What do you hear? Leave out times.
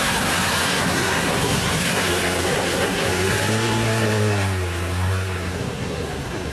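Four-wheel-drive vehicles driving through a muddy bush track, their engines running under load.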